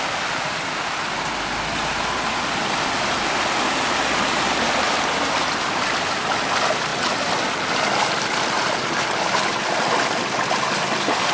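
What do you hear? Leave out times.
Floodwater rushing and gurgling as it swirls down into a street drain, a steady gushing flow.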